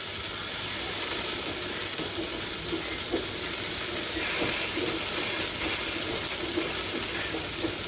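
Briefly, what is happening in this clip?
Baby aubergines and spring onions frying in olive oil in a stainless steel pan: a steady sizzle, with a few light clicks and taps now and then.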